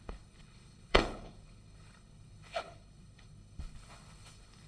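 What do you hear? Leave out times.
A shoe stamping on a pair of Rockrider ST100 polycarbonate sunglasses on a carpeted floor.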